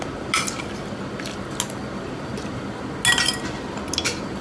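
A metal spoon clinking against a ceramic soup bowl and plate: one sharp clink about half a second in, a quick rattle of clinks a little after three seconds, then a few faint taps near the end.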